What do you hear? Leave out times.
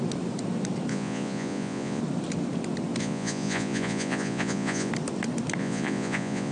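Scattered applause from a golf gallery.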